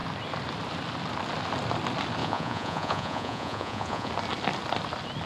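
Car tyres rolling slowly over a gravel track: a steady crunching hiss with small stones popping under the wheels, growing louder as the cars draw near.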